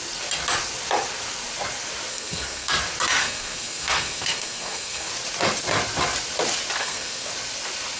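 Metal spoon scraping and clinking irregularly against a stainless steel pot while rice and sliced steak are stirred, over a steady sizzle of frying.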